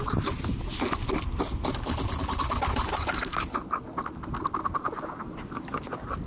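Knife scraping and tapping over a rudder fish (nenue) on a plastic table as it is cleaned: a fast run of short scrapes for about four seconds, then softer, sparser ones.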